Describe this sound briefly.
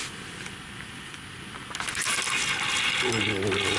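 Small splashes and drips of water as a hooked fish is drawn up through the surface on a float rod's line.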